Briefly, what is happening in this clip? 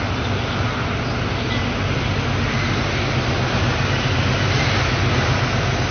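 Electric brushless RC touring cars racing: a steady high hiss of motors and tyres, with brief whines coming and going as cars pass, over a steady low hum.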